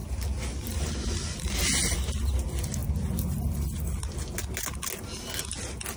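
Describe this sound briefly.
Rabbit chewing a leaf and its stem: a quick, continuous run of small crisp crunches, with a few louder rustles of the leaf, over a low steady rumble.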